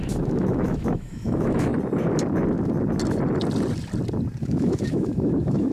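Wind buffeting the microphone: a loud, low, rumbling noise that dips briefly a few times.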